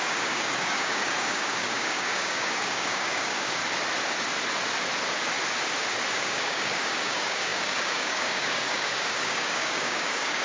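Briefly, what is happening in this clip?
Water falling from a rock overhang in a shower of drips and spray, a steady, unbroken hiss of falling water.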